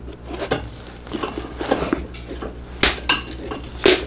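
Metal knife scraping and prying under a boot's worn heel pad to lift it off the heel block, with scattered small scrapes and two sharp clicks about two and a half and three and a half seconds in.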